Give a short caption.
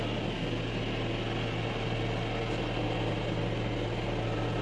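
Electric cotton candy machine running steadily.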